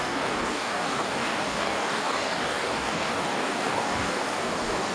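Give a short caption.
Small river rushing over shallow rapids formed by dolomite steps, running high with spring flood water: a steady, loud rush of white water.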